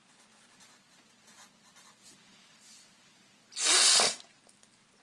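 Sharpie fine-point marker writing faintly on paper over a low steady hum. About three and a half seconds in, a loud, short burst of breathy noise lasts about half a second.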